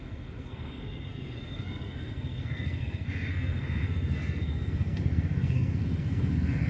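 Low rumble of a passing motor vehicle, building over several seconds and loudest about two-thirds of the way in before easing off.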